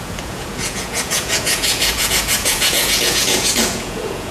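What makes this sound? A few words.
scraping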